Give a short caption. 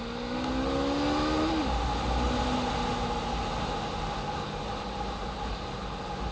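A vehicle engine running low and steady.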